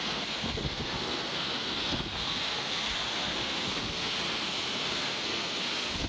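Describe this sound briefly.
Sea waves breaking and washing against the foot of a sea wall, a steady surf noise with wind buffeting the microphone in gusts.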